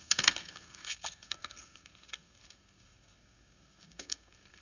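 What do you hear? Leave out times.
Handheld adhesive tape runner drawn across the back of a cardstock panel.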